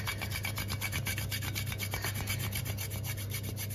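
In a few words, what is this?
grater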